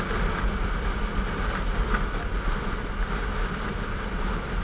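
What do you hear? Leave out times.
Motorcycle engine running at a steady cruising speed with wind rushing over the camera's microphone, a continuous loud drone that barely changes.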